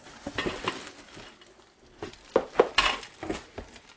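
Packed broom and dustpan parts being pulled from a cardboard box: plastic wrapping rustles, then the handle sections clink and knock against each other. A brief lull comes about halfway through, followed by a run of sharp clinks and knocks.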